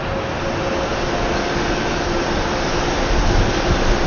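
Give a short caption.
Boeing 787-8 Dreamliner's twin turbofan engines at takeoff thrust during the takeoff roll.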